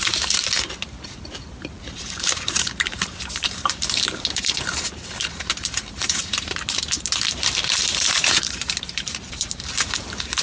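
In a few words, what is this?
candy wrapper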